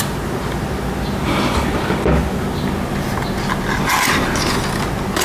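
Hands handling stiff cardboard Blu-ray packaging: card sliding and rustling against card, with a single sharp knock about two seconds in, the loudest sound, and a few light taps near the end.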